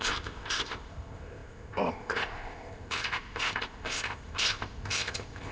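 Ratchet wrench with an 18 mm socket clicking in short runs of strokes as the radius rod mounting bolts are tightened, about two to three strokes a second in the second half. A short falling squeak about two seconds in.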